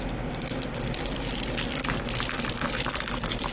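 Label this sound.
knife chopping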